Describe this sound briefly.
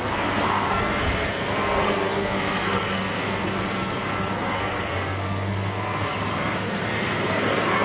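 Steady turbine noise from an Airbus A350-900 airliner during pushback by a tug: a dense rumble with a low hum and a thin whine that fades in and out.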